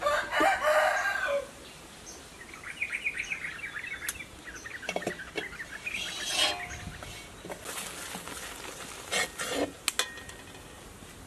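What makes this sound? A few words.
sizzling wok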